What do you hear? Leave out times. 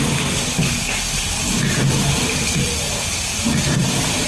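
Potato slices frying in hot oil in a pan, a steady sizzle. Over it, scattered short knocks of a knife slicing potato on a ceramic plate.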